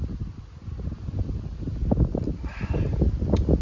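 Wind buffeting the microphone: a low rumble that grows louder about halfway through, with a short breathy sound near the end.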